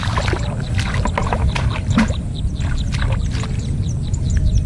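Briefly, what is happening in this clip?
Hands splashing and rustling through wet rice-field grass and shallow water, with scattered small splashes and clicks over a low steady rumble.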